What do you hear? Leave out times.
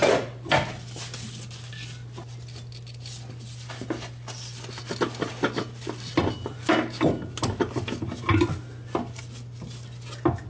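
Hand tools working on steel: rapid wrench clicks and metallic clinks with a ringing tone as the front drive shaft's bolts are undone and the shaft is worked loose.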